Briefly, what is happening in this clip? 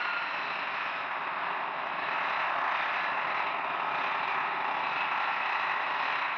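Jet engines of a line of taxiing F-22 Raptors, Pratt & Whitney F119 turbofans at taxi power. They make a steady, loud rush with a high whine that drifts slowly in pitch.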